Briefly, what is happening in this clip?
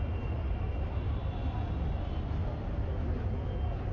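Busy street ambience: a steady low rumble of traffic with background voices.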